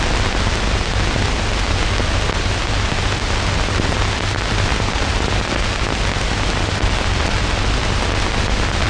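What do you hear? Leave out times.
Steady hiss with a low hum and scattered sharp clicks and crackles, and nothing else: the empty soundtrack of a silent newsreel film.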